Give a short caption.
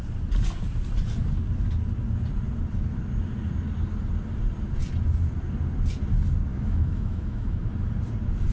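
Cabin noise inside a moving GAZ A64R45 minibus: a steady low rumble of its Evotech engine and the tyres on the road, with occasional short clicks and rattles from the body.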